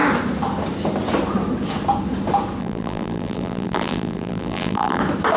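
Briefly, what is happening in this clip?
Table tennis ball clicking off bats and table.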